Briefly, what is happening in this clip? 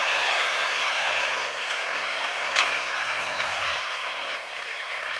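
Kubota L4708 tractor's diesel engine running steadily as it pulls a disc harrow through the soil, its sound swelling and fading as it moves.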